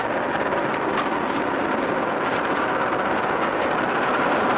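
Chesapeake and Ohio 614, a 4-8-4 steam locomotive, approaching at speed, heard as a steady rushing noise with no separate exhaust beats, mixed with wind on the microphone.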